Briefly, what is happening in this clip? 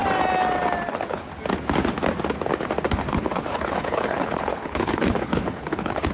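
Aerial fireworks bursting in a large display: many overlapping bangs and crackles in quick, irregular succession without a break.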